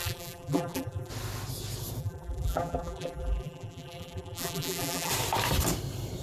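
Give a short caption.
Kitchen knife cutting through folded fresh noodle dough on a worktop: a few light knocks as the blade meets the counter.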